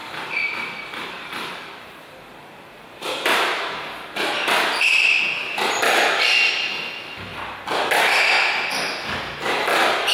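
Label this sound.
squash rally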